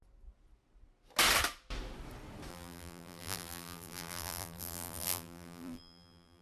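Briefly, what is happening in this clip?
Pleated paper cake liners crinkling and rustling as plastic-gloved hands turn freshly baked castella cakes upside down and press them onto a greased baking sheet.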